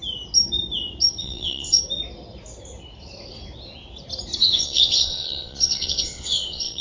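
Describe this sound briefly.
Small songbirds singing, one repeating a quick two-note phrase over and over while other chirps break in. A faint steady low hum runs underneath.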